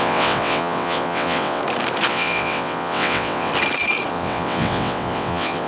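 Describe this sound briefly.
Gloved hands working at a nylon tent cover.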